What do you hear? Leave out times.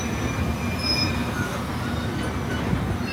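JR Kyushu Series 813 electric multiple-unit train running past.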